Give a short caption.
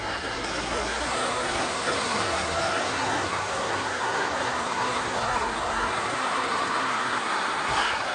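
Ford Explorer ST's twin-turbo 3.0-litre EcoBoost V6 making a wide-open-throttle pull on a chassis dynamometer.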